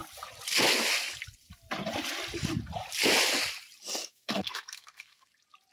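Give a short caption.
Water being bailed out and thrown.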